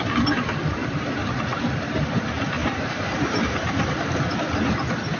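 Model freight train rolling past: the steady rolling noise of its cars' wheels on the track, with many small clicks.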